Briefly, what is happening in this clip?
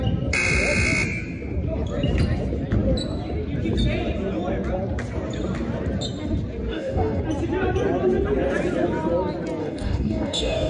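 Gymnasium sound during a stoppage in a basketball game.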